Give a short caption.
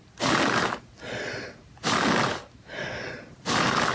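A person breathing heavily close to the microphone.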